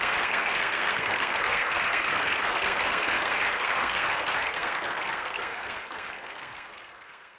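Theatre audience applauding: dense, steady clapping that fades away near the end.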